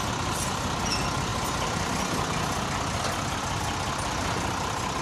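Steady engine running noise with an even hiss at a constant level.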